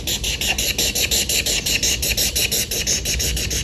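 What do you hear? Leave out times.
Felt-tip marker scribbling on paper as an area is coloured in.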